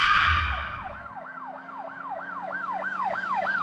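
A sudden hit that fades over about a second, then a siren wailing in a fast yelp, about four sweeps a second, growing louder toward the end.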